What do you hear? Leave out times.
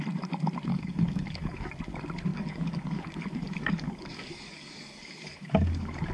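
Scuba diver's regulator breathing heard underwater.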